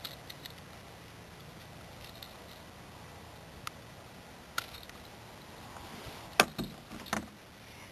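Small clicks and rustles of hands working a hook out of a largemouth bass's mouth, with a few sharper knocks near the end, over a steady low hiss.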